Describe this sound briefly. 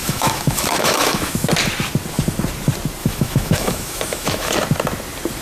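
Yorkshire terrier puppy rummaging in a plastic basket of toys in her dog bed.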